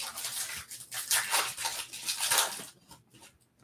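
Foil trading-card pack wrapper crinkling and tearing as it is pulled open by hand, for about three seconds, then a few faint light ticks.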